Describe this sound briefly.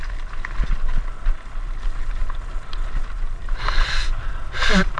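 Mountain bike riding fast down a rough gravel trail, heard from a camera on the bike or rider: a steady rumble of tyres and wind on the microphone, with rattles and knocks from bumps.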